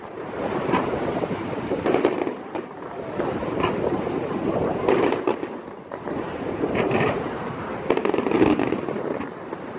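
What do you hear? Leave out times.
Fireworks display.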